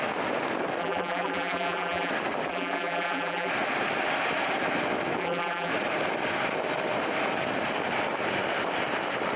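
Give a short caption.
Shantui crawler bulldozer's diesel engine working under load as the machine pushes sand, a steady heavy mechanical noise with no pauses.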